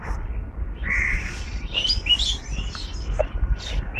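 Birds chirping in a string of short, high calls, over a faint low rumble.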